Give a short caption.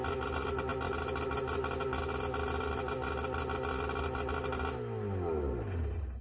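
A 1992 Sea-Doo GTS jet ski's two-stroke engine starting suddenly and running loud and steady out of the water, started to check for water in the engine.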